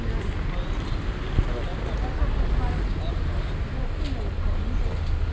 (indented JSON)
{
  "title": "cologne, krefelder strasse, ampelübergang",
  "date": "2008-08-28 08:47:00",
  "description": "ampelübergang am nachmittag, abbiegeverkehr ein sprintender huper\nsoundmap nrw: social ambiences/ listen to the people - in & outdoor nearfield recordings",
  "latitude": "50.95",
  "longitude": "6.95",
  "altitude": "53",
  "timezone": "Europe/Berlin"
}